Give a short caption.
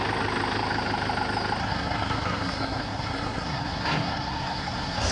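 Mahindra tractor's diesel engine idling steadily.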